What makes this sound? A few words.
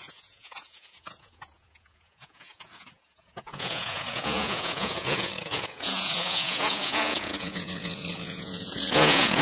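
rake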